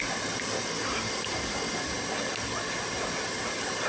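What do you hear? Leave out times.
Beaten eggs cooking in hot oil in a frying pan with a faint, steady sizzle while a wooden spatula stirs them.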